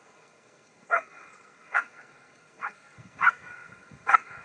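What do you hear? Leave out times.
A dog barking repeatedly.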